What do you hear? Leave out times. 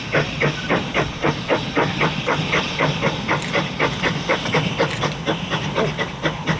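Exhaust beats of a small steam saddle-tank shunting locomotive, Lancashire & Yorkshire Railway Pug 19, working a rake of wagons.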